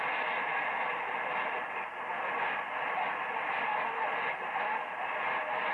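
Shortwave AM reception through an Icom IC-R75 receiver tuned to Radio Vanuatu on 9960 kHz: steady hiss and static, with the weak, distant broadcast barely rising above the noise. The sound is narrow and muffled, as AM radio is.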